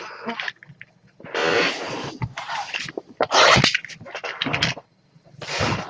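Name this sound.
card packaging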